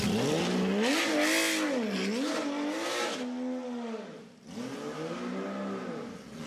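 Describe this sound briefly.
A sports car engine being blipped on the throttle again and again, its pitch swooping up and down.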